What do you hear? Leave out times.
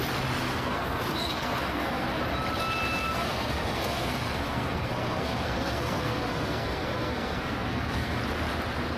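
Airbus A380's four Rolls-Royce Trent 900 turbofans running at low power as the airliner taxis, a steady jet rumble and hiss with a low hum underneath.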